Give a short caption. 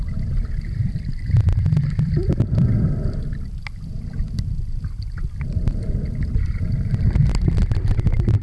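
Water moving around a camera held underwater by a swimmer.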